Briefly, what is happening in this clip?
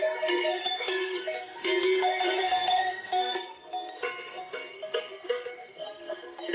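Many bells worn by a walking flock of sheep clanking and ringing together in a dense, steady jangle.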